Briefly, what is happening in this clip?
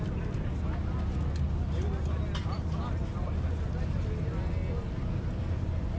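Indistinct chatter of a market crowd, with a steady low rumble of wind buffeting the microphone.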